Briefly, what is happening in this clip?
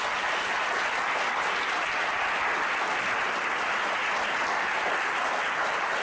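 Audience applauding: a brief lull.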